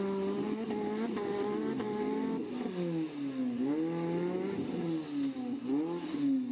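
Maruti Gypsy's engine revving hard under load as it tries to power out of a muddy water pit. It holds high revs for about three seconds, then the revs fall and rise again several times as the throttle is worked, easing off near the end.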